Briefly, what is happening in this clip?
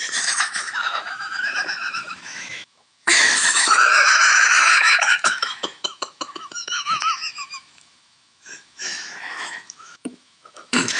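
A person laughing in bouts of high-pitched giggles and gasping breaths.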